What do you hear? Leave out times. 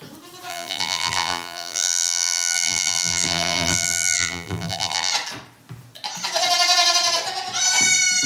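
Goats bleating over and over, a string of high, quavering calls, some overlapping, with brief pauses between them.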